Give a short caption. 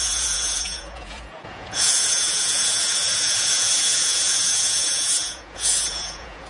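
AccTek AKH-1500W handheld fiber laser welder welding stainless steel with 1.2 mm filler wire: a steady hiss with several high whining tones over a low hum.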